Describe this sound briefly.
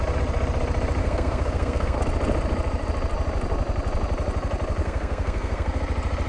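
BMW G650GS single-cylinder motorcycle engine running as the bike rides along. Its note dips and recovers a couple of times with the throttle.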